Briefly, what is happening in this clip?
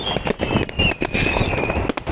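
New Year's fireworks and firecrackers going off all over a town: a continuous stream of bangs and crackles.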